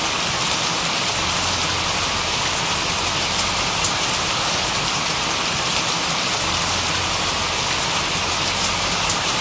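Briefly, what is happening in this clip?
Steady rain falling: an even hiss with scattered small drop ticks, unchanging throughout.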